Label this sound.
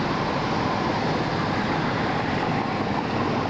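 car interior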